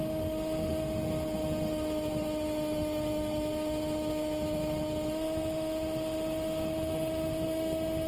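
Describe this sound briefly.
Electric motor and propeller of a 1200 mm depron flying wing in flight, heard from its onboard camera: a steady whine over a rush of wind.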